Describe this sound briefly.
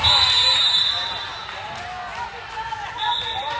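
Indoor volleyball play: the ball being struck and bouncing on the hardwood court, a few short high sneaker squeaks, and indistinct calls and chatter from players and spectators, echoing in the gym.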